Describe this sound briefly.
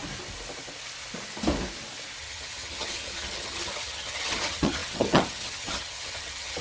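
Raw ground beef sizzling steadily in a hot frying pan, with a few short sharp clicks scattered through.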